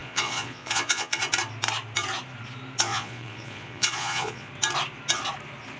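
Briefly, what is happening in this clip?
Metal spatula scraping and clinking against a metal kadai as prawns, mushrooms and chopped vegetables are stir-fried, a dozen or so irregular strokes over a steady low hum.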